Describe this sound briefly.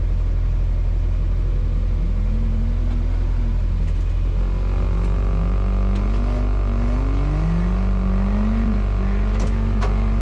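Lada Niva's engine running under way, its note rising and falling again and again as it revs and changes gear over a constant low rumble, with a few sharp knocks.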